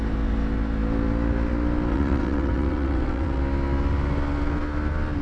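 2020 Yamaha MT-03's 321 cc parallel-twin engine under way, its note climbing slowly as the bike gathers speed, then dropping about five seconds in as the throttle eases. A steady low wind rumble runs under it, heard from the rider's helmet-mounted mic.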